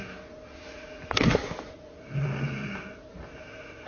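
A person's breathing noises without words: a brief low voiced sound at the start, a sharp noisy breath about one and a half seconds in, and a longer low voiced sound near the three-second mark, over a faint steady hum.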